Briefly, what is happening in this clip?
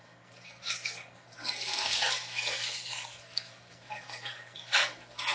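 Foil trading-card packs being shuffled and handled, crinkling and rustling in irregular bursts, with sharp taps and clacks as packs are knocked together and set down in stacks on the table.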